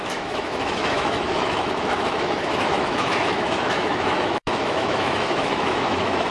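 Big Thunder Mountain Railroad mine-train roller coaster running along its track, heard from on board as a steady rattling rush of track and wind noise. The sound cuts out for an instant about two-thirds of the way through.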